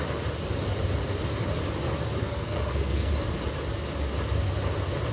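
A steady low rumble with an even hiss over it, holding at much the same level throughout.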